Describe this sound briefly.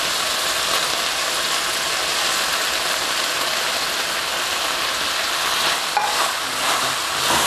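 Beef and chopped bell peppers sizzling steadily in a hot stainless steel skillet over high heat.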